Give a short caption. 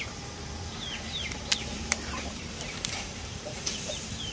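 Birds chirping.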